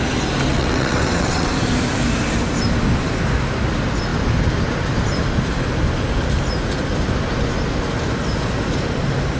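Outdoor ambience over a large car park: a steady rumble of distant traffic and wind on the microphone. Faint short high chirps come now and then.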